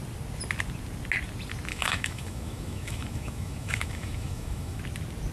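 Scattered, irregular crunchy clicks and crackles over a low rumble. One sharp click about a second in is the loudest, and a short cluster of crackles follows soon after.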